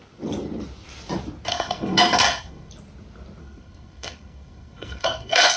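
Close-miked eating and drinking sounds: chewing, then drinking from a glass of Coca-Cola with ice and setting the glass down, heard as short sharp clicks and clinks. The loudest come about one and a half seconds in and again near the end.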